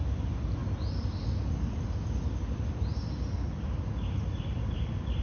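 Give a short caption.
Wild birds singing over a low steady rumble.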